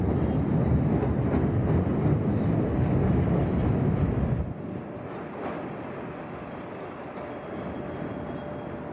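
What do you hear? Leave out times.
A CTA 5000-series elevated train running close by on steel track: loud steady wheel-on-rail noise with clicking over the joints and a brief high wheel squeal.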